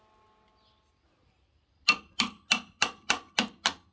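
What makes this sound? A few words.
welding arc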